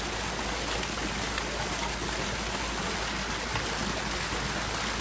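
Jumping-jet water fountain: thin arcs of water landing in a shallow pool, a steady splashing and trickling with a few small splats.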